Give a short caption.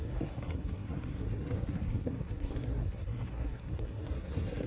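Wind buffeting the microphone of a camera mounted on a mountain bike being ridden at speed: a steady low rumble with a hiss above it.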